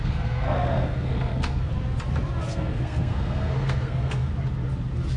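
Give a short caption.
A steady low engine drone with many sharp clicks and clinks of tools over it.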